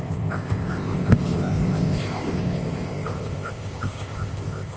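Scissors cutting through cotton pillowcase fabric, with a few soft snips, over a steady low motor-like hum.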